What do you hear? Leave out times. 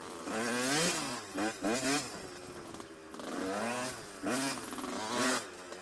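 Honda CR125's single-cylinder 125 cc two-stroke engine revving up and falling back again and again as it is ridden hard around a motocross track, with frequent short bursts of noise over it.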